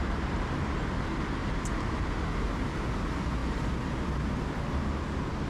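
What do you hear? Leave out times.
Steady road traffic noise, the mixed rumble of passing cars that swells and fades.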